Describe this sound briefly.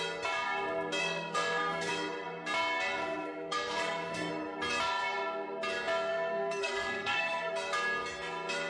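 Bronze church bells cast by the Pasqualini foundry in 1939 ringing close up, with frequent overlapping strokes over a continuous hum of their ringing tones.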